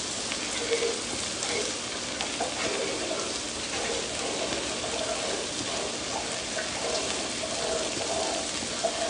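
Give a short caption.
Turkey bacon frying in a griddle pan on a gas range: a steady, soft sizzle with faint pops.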